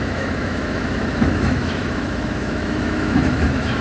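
Steady drone of heavy diesel machinery: the engines of truck-mounted concrete boom pumps running during the pour.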